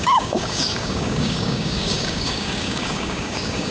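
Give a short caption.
Small birds chirping.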